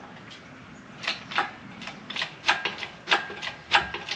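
A run of sharp metallic clicks and clinks, irregular, about two or three a second, getting louder from about a second in. They come from metal hardware being worked on the LS1 engine as it hangs from a shop-crane engine hoist during removal.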